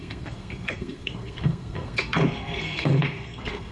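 Wet lip smacks and sucking from eating a spicy sauced chicken wing as meat is pulled off the bone, in scattered short clicks, with a few louder smacks in the second half.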